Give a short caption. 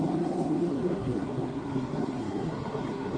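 EMU local train running past close by with a continuous rumble and wheel clatter. Train horns sound over it.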